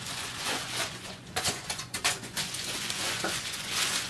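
Polystyrene foam packing being pulled off a plastic-wrapped portable turntable, with plastic bag rustling and crinkling and a few sharp crackles about halfway through.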